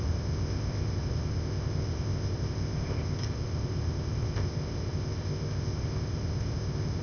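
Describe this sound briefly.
Steady low hum.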